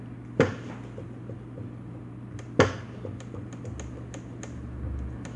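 Two sharp knocks and then scattered light ticks as hands roll and smooth a dough-covered styrofoam ball on a hard work surface, over a low steady hum.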